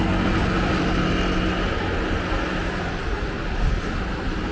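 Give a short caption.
A motor vehicle passing by.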